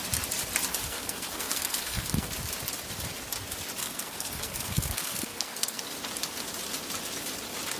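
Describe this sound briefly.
Winter storm outside: steady wind with a dense, fine patter of driven snow.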